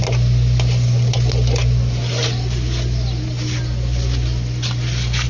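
Several sharp metallic clicks and knocks in the first two seconds as the truck's front grille panel is handled and lifted, then softer handling noise. A steady low hum runs underneath.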